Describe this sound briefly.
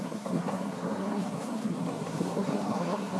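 Thunder from a squall-line thunderstorm.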